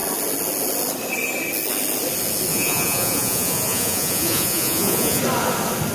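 Steady background hiss with faint, indistinct voices.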